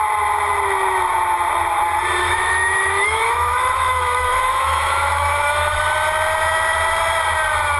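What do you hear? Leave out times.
Formula Student race car's motor heard on board while lapping, its pitch climbing under acceleration and falling off into each corner, several times over, above a steady low rumble.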